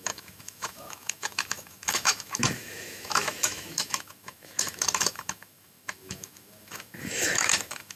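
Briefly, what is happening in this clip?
Small Lego plastic pieces clicking and tapping as a minifigure is handled and pressed onto a Lego train.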